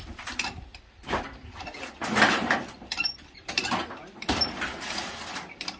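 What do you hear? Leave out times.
A red jack under a timber shed's bearer being pumped by its handle: irregular metal clicks and knocks.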